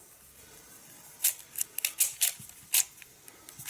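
YJ MGC 4x4 magnetic speed cube being turned fast during a solve. Its plastic layers make a quick, irregular run of sharp clicks and clacks, starting about one and a half seconds in. The cube is fresh out of the box and not yet properly lubed.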